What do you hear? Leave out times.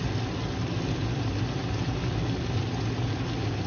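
Pork binagoongan simmering in a frying pan, a steady sizzle and bubble over a continuous low hum.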